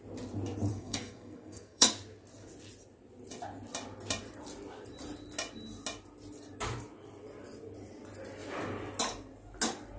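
Hands turning and pressing spice-marinated fish pieces in a stainless steel bowl, with soft handling noise and scattered clinks and knocks against the steel. The sharpest clink comes about one and a half seconds in, and two more come near the end.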